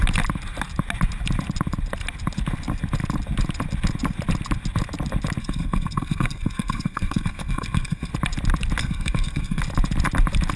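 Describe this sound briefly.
Rhythmic thumping and jostling from a camera harness-mounted on a running American Staffordshire Terrier, jolted with each stride of the dog's paws on a dirt trail.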